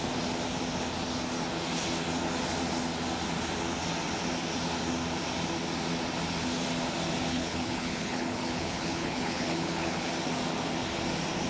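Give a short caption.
Turboprop engines of several Embraer A-29 Super Tucanos running on the ground with their propellers turning, a loud, steady drone with a humming propeller tone.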